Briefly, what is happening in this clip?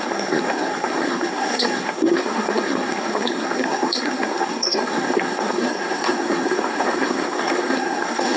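Hand-cranked plastic yarn ball winder turning steadily as spun wool winds onto it, a continuous whirr with a few short, high squeaks.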